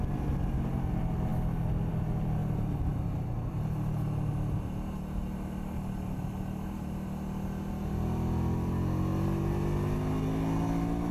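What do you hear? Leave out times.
Honda Shadow 125's small V-twin engine running on the move, heard from the rider's seat.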